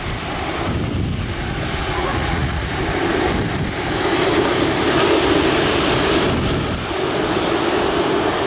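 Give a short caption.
Ocean surf breaking and washing in, with wind buffeting the microphone; the rush swells louder now and then.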